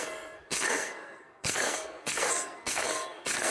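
Faxon Bantam 9mm pistol-caliber carbine fired semi-automatically: six shots at a steady pace, a little under a second apart, each followed by a ringing clang of a steel target being hit.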